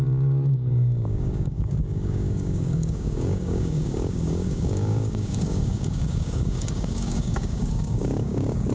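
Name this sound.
dirt bike engine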